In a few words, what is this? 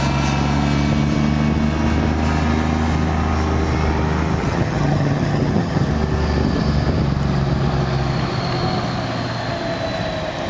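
semi truck engine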